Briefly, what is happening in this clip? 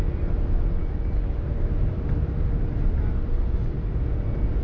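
Double-decker bus on the move, heard from on board: a steady low engine and road rumble with a constant hum.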